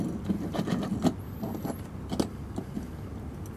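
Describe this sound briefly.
Handling noise from a die-cast toy fire truck and its plastic ladder: scattered sharp clicks and clacks.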